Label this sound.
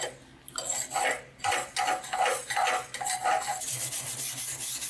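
wire brush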